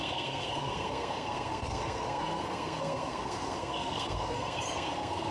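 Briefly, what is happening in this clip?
Steady background rumble with a faint steady tone.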